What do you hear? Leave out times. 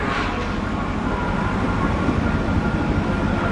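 Car engines running hard on a hill-climb course.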